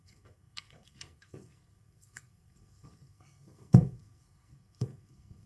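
Light clicks and taps of a plastic glue bottle being squeezed and handled, then a sharp knock about three and a half seconds in and a lighter one a second later as a plastic bottle is set down on the table.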